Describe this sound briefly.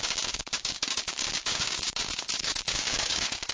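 A smatterband (crackling firecracker string) going off.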